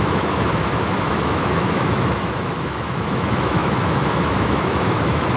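Steady rush of water spilling over a small stone weir into a shallow stream.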